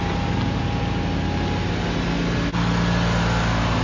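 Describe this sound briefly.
Riding lawn tractor engines running steadily close by, with a thin whine over the engine note.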